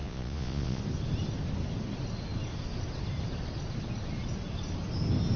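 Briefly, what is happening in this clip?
Edited outdoor ruins ambience.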